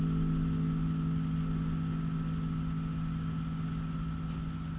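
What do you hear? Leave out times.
The last low notes of a 26-string wire-strung harp with brass strings ringing on after being played, a few steady tones slowly dying away.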